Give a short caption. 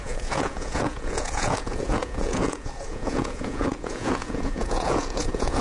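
Shaved ice crunching close to the microphone, a dense run of irregular crunches as it is bitten and chewed and gloved fingers dig into the packed ice.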